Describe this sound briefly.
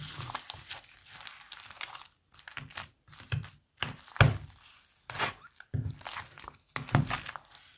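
Foam-bead slime being mixed: polystyrene foam beads crackling and squelching against slime and clay, with separate scrapes and thunks of a silicone spatula in a plastic bowl.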